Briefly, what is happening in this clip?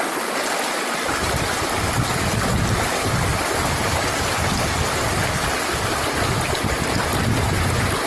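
River water rushing and splashing over sandstone rock ledges and small cascades: a steady, even rush.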